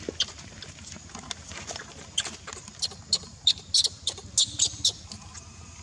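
Baby macaque crying in a run of short, high-pitched squeals, thickest from about two and a half to five seconds in.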